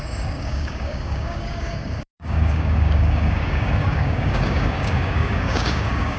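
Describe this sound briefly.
City bus diesel engines running at a stop, a low steady rumble.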